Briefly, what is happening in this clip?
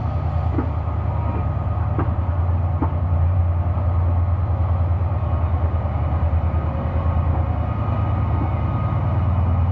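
Class 68 diesel locomotive propelling a rake of passenger coaches slowly into the station.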